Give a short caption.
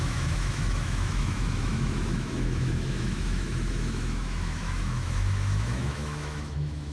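Automatic car wash heard from inside the car: water spray and wash equipment beating on the car with a loud hiss and heavy low rumble.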